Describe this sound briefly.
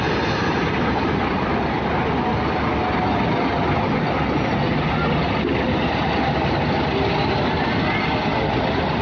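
Intercity coach's diesel engine running steadily as the bus pulls away and drives off.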